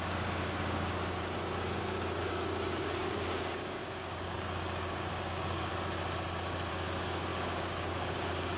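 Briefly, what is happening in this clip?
Tractor engine running steadily under load while pulling a three-row top-lifting carrot harvester through the field, with the harvester's mechanism running.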